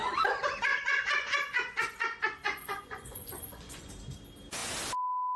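A hen clucking over and over, a few clucks a second, fading over about four seconds. Near the end a brief burst of hiss, then a short steady beep.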